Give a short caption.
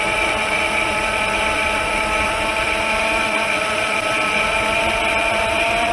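Chimera 7 long-range FPV quadcopter's motors and propellers whining steadily under climbing throttle, in a single held tone with overtones.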